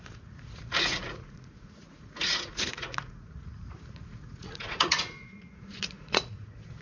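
Socket ratchet wrench tightening bolts on a steel swing-away bracket: several short bursts of ratchet clicking a second or two apart, then two sharp clicks near the end, over a low steady hum.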